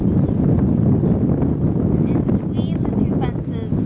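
Steady wind noise buffeting the microphone, with indistinct voices in the background partway through.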